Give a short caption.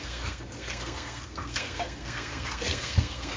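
Salt shaken from a plastic shaker onto raw chicken pieces in a plastic bowl.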